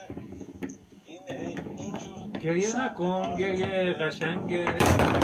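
A foosball table clatters loudly for well under a second near the end as its rods and figures are slammed. Before that, a voice talks in the background.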